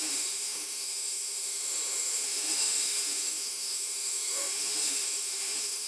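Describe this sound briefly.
Wood lathe spinning up.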